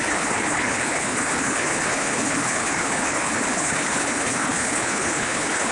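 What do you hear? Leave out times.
Shallow, rocky river flowing over and between boulders and stones: a steady rush of running water.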